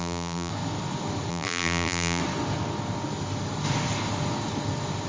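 A sheet of glass on a cutting table snapping along its score line: one sharp, loud crack a little under one and a half seconds in, a smaller crack half a second later and a fainter one about three and a half seconds in, over the steady rush of the table's air blower.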